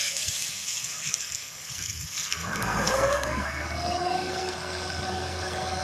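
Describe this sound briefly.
Massey Ferguson 385 tractor's diesel engine working under the load of a heavily stacked sugarcane trolley, its pitch steady.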